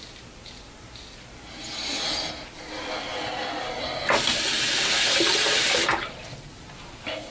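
Bathroom tap running into the sink in two spells: a brief one about one and a half seconds in, then a louder, splashing one from about four to five and a half seconds in. It starts and stops with a few sharp knocks.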